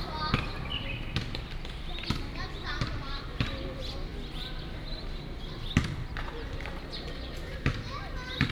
牡丹鄉石門路, Pingtung County - Township settlement center
Child, traffic sound, Birds sound, Small village, Township settlement center
Mudan Township, Pingtung County, Taiwan, April 2018